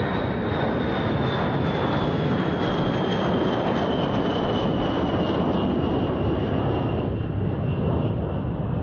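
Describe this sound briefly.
A B-52 bomber's eight jet engines at takeoff power as it climbs out just after takeoff: a loud, steady rush with a high whine that falls slowly in pitch as the aircraft moves away.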